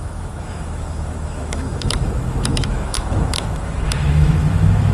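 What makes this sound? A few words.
clicks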